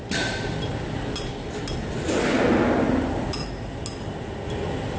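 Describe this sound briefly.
Repeated hammer taps and metallic clinks in a truck repair workshop.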